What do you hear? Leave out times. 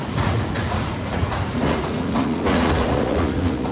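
Chamberlain LiftMaster MyQ garage door opener raising a sectional garage door.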